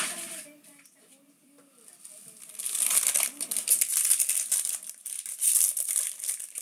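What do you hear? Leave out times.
Foil-wrapped 2015 Bowman Draft baseball card packs crinkling in repeated bursts as they are handled and stacked.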